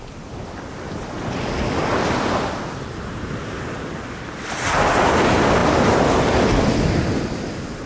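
Ocean surf washing onto a beach: one wave swells and breaks about one and a half seconds in, and a louder one about four and a half seconds in, falling away near the end.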